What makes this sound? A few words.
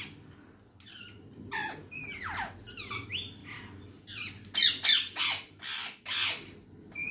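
parrot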